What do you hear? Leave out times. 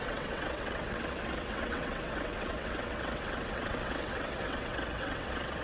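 Heavy truck engine idling steadily.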